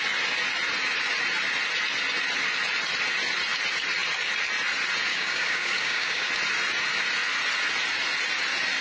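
Sawmill machinery running steadily: a constant, even mechanical whir and hiss with a faint low hum underneath.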